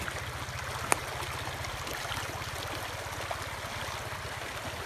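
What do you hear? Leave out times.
Shallow mountain creek running steadily over cobbles and stones.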